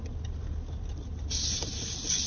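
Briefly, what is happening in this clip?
Gas hissing from the brass refrigerant fitting of an under-dash truck air-conditioning evaporator.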